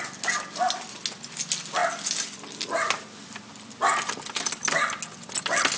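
Dogs barking in short calls about once a second behind a door. Keys jangle near the end as a key goes into the deadbolt lock.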